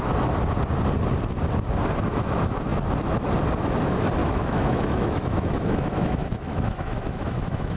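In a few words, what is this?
e-bike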